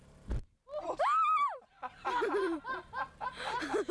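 A gasoline-soaked campfire igniting with one sudden short boom about half a second in, followed by a loud high-pitched scream and then a burst of laughter.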